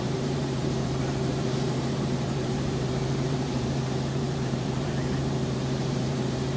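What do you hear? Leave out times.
Helicopter engine and rotor noise inside the cabin in flight: a steady drone with a constant low hum and an even rushing noise over it, unchanging in pitch or level.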